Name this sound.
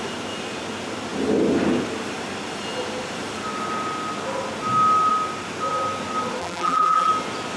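beeper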